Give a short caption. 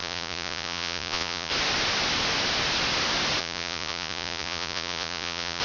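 Steady, loud FM radio static: the receiver's demodulated hiss with no signal on the NOAA 19 APT channel, because the satellite has not yet risen above the horizon.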